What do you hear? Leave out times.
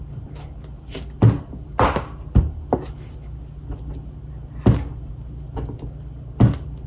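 Irregular sharp knocks and taps of card-making tools and supplies being handled and set down on a work table, about ten in all, with faint rustling between.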